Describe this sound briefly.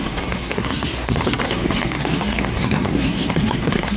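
Steady light rain with irregular close drops pattering and ticking, dripping from the edge of a thatched roof onto wet ground and stones.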